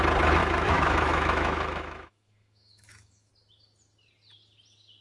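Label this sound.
motor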